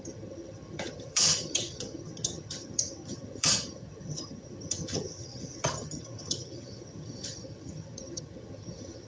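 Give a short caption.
Irregular sharp metallic clicks and taps of circlip pliers and a snap ring being worked into the yoke of a propeller-shaft universal joint, fitting the retaining ring over a cross bearing cup.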